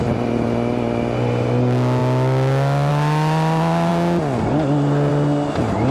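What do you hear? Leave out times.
BMW K1600GT's inline six-cylinder engine running on the move, its exhaust note enhanced in the recording. The engine note sags.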